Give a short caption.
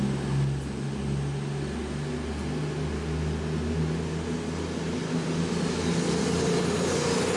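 CrossCountry Voyager diesel multiple unit accelerating away from the platform.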